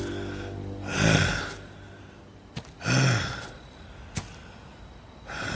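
A man breathing heavily, catching his breath: three long, heavy breaths about two seconds apart, the first two with a low groan of voice in them, and a couple of faint clicks between them.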